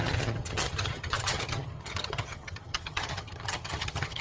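A plastic carrier bag rustling and crinkling in irregular crackles as it is handed over and opened, with a low bump right at the start.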